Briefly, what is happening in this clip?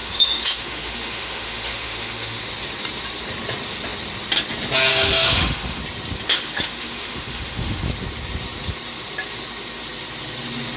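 Metal clinks and knocks of steel crawler track links, pins and bushings being handled on a hydraulic track press.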